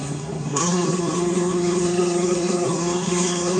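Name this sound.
ship horn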